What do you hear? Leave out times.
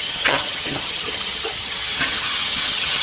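Steaks sizzling in a frying pan.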